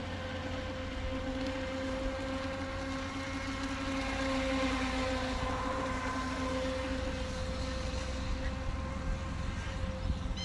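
UDI 022 Tylosaurus RC speedboat's brushless electric motor giving a steady whine as the boat runs circles on the water.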